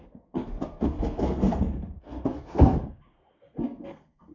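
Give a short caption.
Cardboard boxes scraping and sliding against each other in irregular bursts, with a few knocks as they are set down on a wooden floor: plain white inner boxes being pulled out of a large retail box.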